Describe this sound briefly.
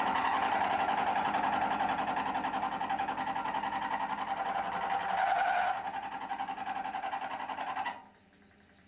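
Milling machine taking a heavy side cut in metal with a 3/4-inch end mill: a loud, steady cutting noise with a strong ringing tone. It is hard work for the small mill, which vibrates under the climb cut.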